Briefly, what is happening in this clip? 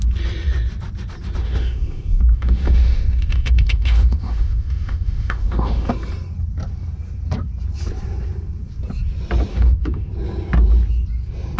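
Hand-tool work on a truck air dryer's air-line fittings.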